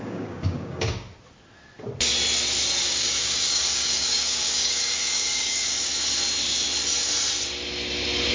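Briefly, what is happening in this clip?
A wooden drawer on ball-bearing side-mount drawer slides is pulled out and pushed shut several times, each stroke a sliding rumble with clicks.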